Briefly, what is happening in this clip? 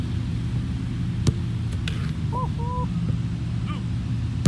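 Soccer ball being kicked: three sharp strikes.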